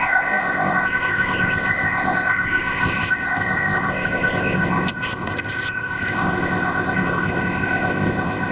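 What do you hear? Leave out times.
Dutch ambulance two-tone siren sounding continuously as the ambulance approaches and passes close by, its alternating high-low notes steady over a constant high tone.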